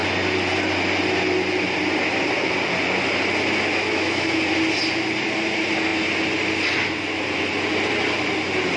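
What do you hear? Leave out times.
Woodworking finger-jointing machinery running: a steady motor hum and whir with scattered knocks and clatter of wood pieces moving through the line.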